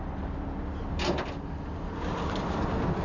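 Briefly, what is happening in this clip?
Heavy truck diesel engine running steadily.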